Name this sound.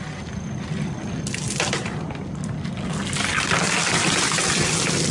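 water pour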